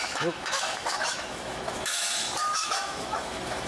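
Strong magnets clacking onto thin steel sheet on a steel workbench, with the sheet metal knocking and scraping against the bench as it is positioned: a run of short sharp clacks and a couple of brief scrapes.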